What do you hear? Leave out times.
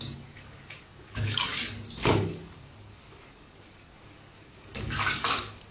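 Water splashing in a bathtub in several short, irregular bursts, with a few small clicks between them, as a hand scoops cool water over a Siamese cat's fur.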